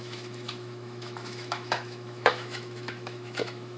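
About five light clicks and taps of plastic being handled, the sharpest about halfway through, over a faint steady hum.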